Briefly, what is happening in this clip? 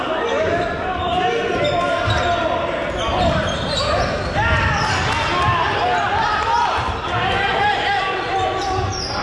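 Dodgeball play in an echoing gymnasium: dodgeballs repeatedly thudding and bouncing on the hardwood floor, under continuous shouting and calling from the players.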